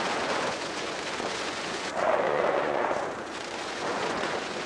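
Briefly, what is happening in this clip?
Steady wind rush on the microphone of a Suzuki SV650 motorcycle riding along, its engine running under the wind noise.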